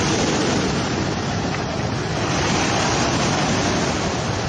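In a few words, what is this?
surf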